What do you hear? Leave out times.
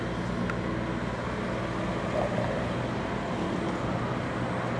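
Madvac sidewalk litter vacuum running.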